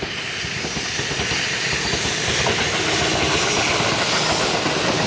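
Tobu electric train running past on the Nikko line. Its rolling noise grows steadily louder, with wheels clacking over the rail joints and a steady hum that comes in about halfway.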